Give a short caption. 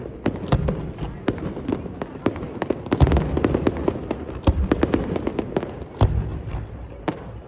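Aerial fireworks bursting overhead: a dense, rapid crackle of popping stars throughout.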